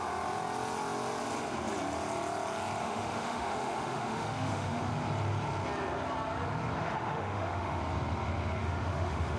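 Two vintage drag-racing cars launching side by side and accelerating hard down the strip at full throttle, the engine pitch climbing and dropping back as they shift through the gears.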